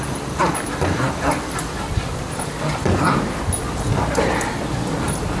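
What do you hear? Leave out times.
Jack Russell terrier giving short whimpers and yips while playing with a football.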